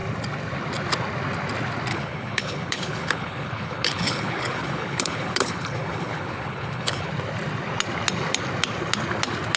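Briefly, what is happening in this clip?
Small hammer striking a chisel held against rock.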